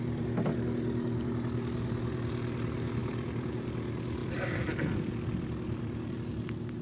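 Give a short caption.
Tow plane's piston engine and propeller running steadily at takeoff power, pulling the glider down the grass strip and into the climb.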